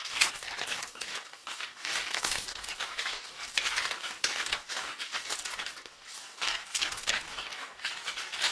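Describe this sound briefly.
Packaging being handled and unwrapped.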